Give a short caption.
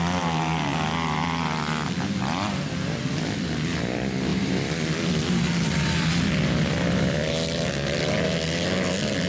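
Several motocross dirt bike engines running hard on a dirt track, their pitch repeatedly climbing and dropping as the riders rev and shift gears.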